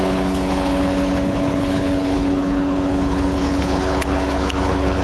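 A ship's horn sounding one long, steady blast that cuts off near the end, over a steady low rumble.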